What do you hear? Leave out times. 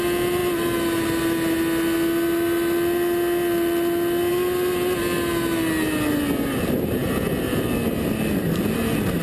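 Yamaha YZF-R1 sport bike's inline-four engine at high revs, heard onboard.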